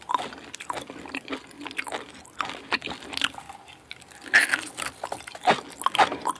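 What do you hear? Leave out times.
Close-miked chewing and biting of raw coconut palm weevil larvae dipped in fish sauce.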